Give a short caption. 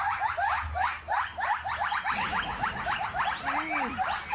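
White-cheeked gibbon calling.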